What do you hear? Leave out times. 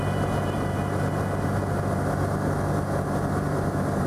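ICP Savannah ultralight's piston engine and propeller running steadily in flight, a loud, even drone heard from inside the cockpit.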